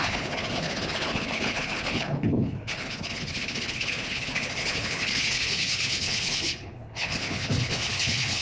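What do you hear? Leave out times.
A hand-held pad rubbing back and forth along a wooden shotgun stock, a continuous dry hiss broken by a few short pauses, with a few soft bumps as the stock is handled.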